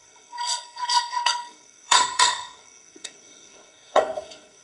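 A spoon scraping ghee out in three short strokes, then two sharp taps against a nonstick frying pan, with another knock a couple of seconds later.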